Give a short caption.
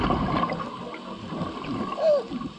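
Scuba diver breathing through a regulator underwater.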